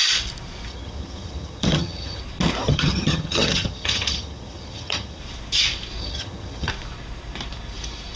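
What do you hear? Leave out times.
Cordless drill-driver run in several short bursts to back out bolts on a Can-Am ATV engine crankcase, between sharp clicks and clinks of metal tools and bolts against the aluminium case.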